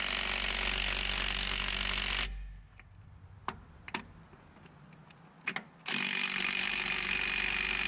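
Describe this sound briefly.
Impact wrench running lug nuts onto a truck's dual rear wheel.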